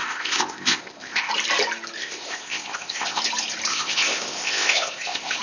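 Tap water running into a stainless steel bowl in a sink, splashing as hands scrub and rinse cucumbers under the stream.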